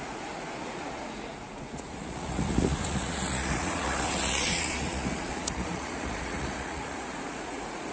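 Wind buffeting the microphone outdoors, a low rumbling that swells about two and a half seconds in, with a rushing hiss that rises and fades around the middle.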